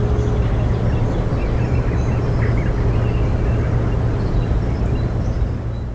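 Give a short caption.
Small birds chirping over a steady low outdoor rumble.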